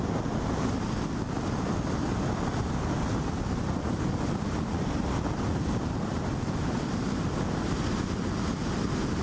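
Heavy wind rushing over the camera microphone of an electric sportbike at highway speed, close to 70 mph: a steady, dense, low rumble with no motor tone standing out.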